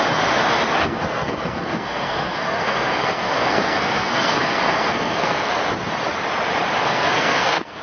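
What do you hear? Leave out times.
Wind buffeting the microphone over the steady wash of the open sea, with no distinct engine or voice standing out.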